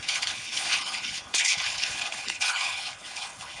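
A steel drain-snake cable scraping as it is worked back and forth through a radiator core tube clogged with oil sludge: a rough, rasping metal scrape, louder for a moment about one and a half seconds in.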